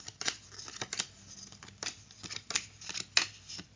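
Pokémon trading cards flipped through one at a time in the hand: faint, irregular clicks and flicks of card stock sliding past card stock.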